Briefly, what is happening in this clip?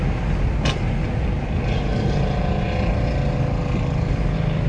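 Steady low engine and road rumble of a car cruising on a highway, heard from inside the cabin.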